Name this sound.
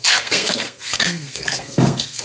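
packaging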